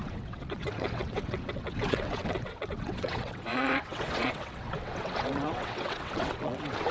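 Raspy, rolling duck calls in a few short bouts, the longest about three and a half seconds in, as a flock of diving ducks comes in to the decoys. Steady wind noise runs underneath.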